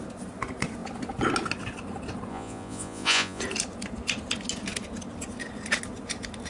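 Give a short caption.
Scattered small clicks and taps of a screwdriver and the metal parts of a Snapmaker 2.0 3D printing module being handled during disassembly.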